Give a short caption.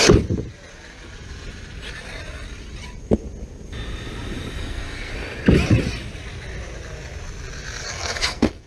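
Arrma Talion 6S RC car's electric motor and tyres building up.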